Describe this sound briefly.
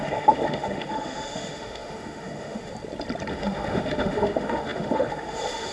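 Scuba diver breathing through a regulator, recorded underwater.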